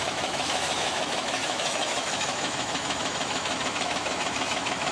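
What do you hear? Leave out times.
Heavy diesel demolition excavators running at a busy demolition site. Their low engine drone sits under constant clattering and knocking of broken concrete.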